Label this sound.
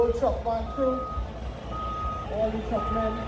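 reversing alarm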